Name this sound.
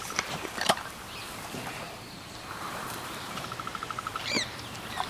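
birds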